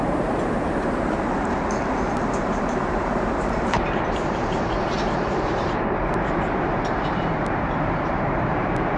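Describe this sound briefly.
Steady airliner cabin noise in flight: an even rush of airflow and engine noise that holds at one level throughout.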